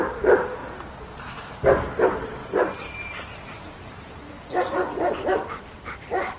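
A dog barking in short, sharp barks, in twos and threes, with a quick run of barks about four and a half seconds in.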